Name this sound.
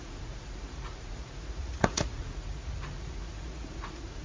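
clock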